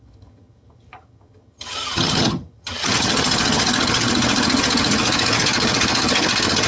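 Cordless impact driver driving a wood screw through a pocket hole into clamped boards: a short first burst about one and a half seconds in, then, after a brief pause, the rapid steady hammering of the impact mechanism as the screw is driven home from about two and a half seconds in.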